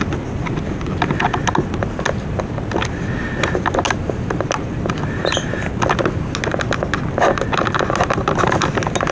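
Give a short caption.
Irregular light clicks, taps and short scratching rustles, scattered unevenly with a few louder sharp clicks.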